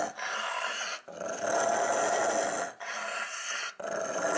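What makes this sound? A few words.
dog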